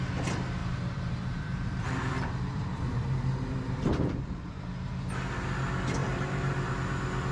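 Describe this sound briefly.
Rollback tow truck's engine running steadily, with a few short knocks.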